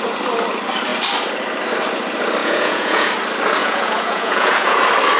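Road and vehicle noise, a steady rush, broken by two short sharp hisses: one right at the start and one about a second in.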